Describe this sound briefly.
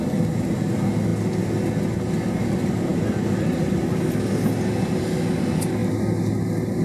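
Inside the cabin of a Boeing 767 rolling along the ground after landing: the engines running at idle and the airframe rumbling, a steady drone with a low hum.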